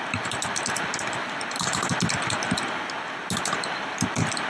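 Computer keyboard typing in three short bursts of key clicks, with one louder keystroke near the end.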